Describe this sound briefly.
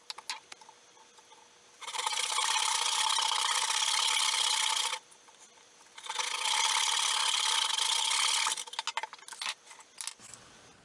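Coping saw cutting soft pine, in three long runs of rapid sawing strokes separated by short pauses.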